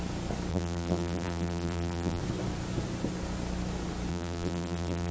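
Steady electrical mains hum with room tone, broken by faint scattered ticks and taps, and a sharper click near the end.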